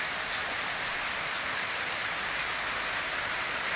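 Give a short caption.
Heavy rain pouring onto a flooded paved yard, a steady even hiss.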